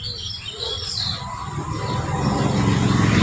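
A few bird chirps early on, then the low rumble of a motor vehicle's engine growing steadily louder as it approaches.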